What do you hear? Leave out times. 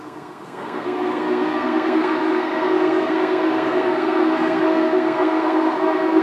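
Steam whistle of Norfolk & Western 611, a 4-8-4 J-class steam locomotive, sounding a sustained chord as it approaches the crossing.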